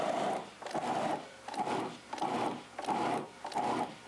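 Electric food processor chopping apples in its bowl, run in short bursts about twice a second, which stop near the end.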